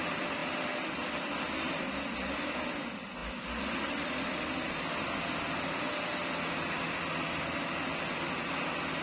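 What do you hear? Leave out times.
Mitsubishi Colt Diesel truck's diesel engine working hard under load as the truck crawls through thick mud.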